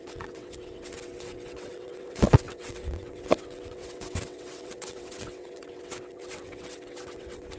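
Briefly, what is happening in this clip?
A steady hum throughout, with a few sharp knocks and taps.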